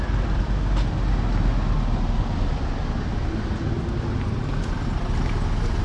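Steady road-traffic noise: a constant low rumble of passing vehicles with no single engine standing out.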